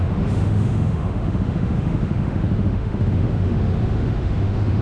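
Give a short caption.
Riding a motorbike in town traffic: the bike's engine running under a steady, heavy rumble of wind and road noise on the microphone.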